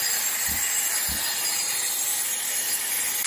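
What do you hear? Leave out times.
Hand-held angle grinder in a dust shroud grinding an old, worn concrete slab surface, running steadily with a high whine, while a shop-vacuum dust extractor draws the dust through the hose.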